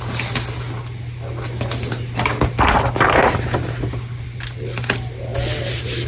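Paper and craft supplies being handled on a work table: soft rustling and small knocks, with two louder rustles close together about three seconds in.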